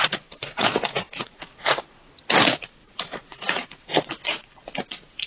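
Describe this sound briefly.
Newspaper crinkling and rustling in irregular short bursts as a paper bag made from it is folded and creased by hand.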